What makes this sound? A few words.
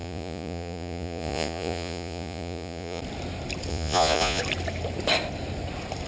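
fish splash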